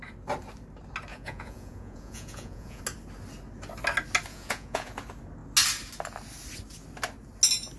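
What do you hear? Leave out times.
Hand work on a scooter's plastic body panels: scattered clicks, knocks and metallic clinks of tools, screws and panels being handled, with screws clinking into a steel parts tray. A steady low hum runs underneath.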